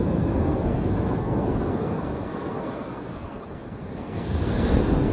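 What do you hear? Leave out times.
Ocean surf washing on the shore, with wind buffeting the microphone.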